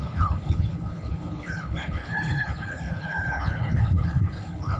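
A rooster crowing: one long held call of about two seconds that drops slightly in pitch at its end, over a steady low rumble.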